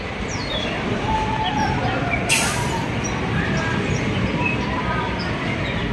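Steady din of a busy indoor amusement-park ride: many people's voices mixed with ride noise, with a sharp click about two and a half seconds in.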